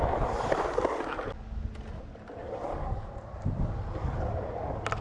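Skateboard's urethane wheels rolling across a concrete bowl wall, a close, steady grinding rumble that cuts off abruptly about one and a half seconds in. Fainter, lower rolling and wind rumble follow, with a couple of sharp clicks near the end.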